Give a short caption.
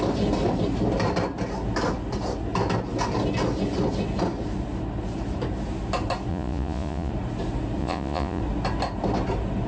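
Restaurant wok burner and exhaust hood running steadily, with a metal ladle clanking and scraping against a steel wok as food is stir-fried.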